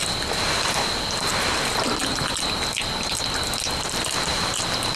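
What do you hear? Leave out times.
Close, irregular small crunches, clicks and crinkles of someone handling and eating foil-wrapped roasted sweet potato and chestnuts that are not yet fully cooked, with a faint steady high whine throughout.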